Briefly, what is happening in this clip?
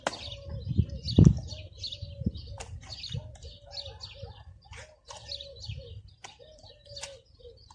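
Small birds chirping and calling continuously, over scattered sharp knocks and scrapes of stone blocks and a mason's trowel being worked in mortar on a stone wall.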